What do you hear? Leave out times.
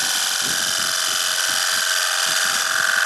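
A power tool working wood, giving a steady hiss.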